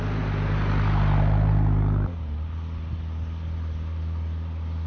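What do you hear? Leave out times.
A Toyota off-roader's engine running uphill on a gravel track, growing steadily louder as it comes close, with tyre noise on the gravel as it passes.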